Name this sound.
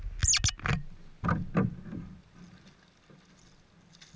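fish splashing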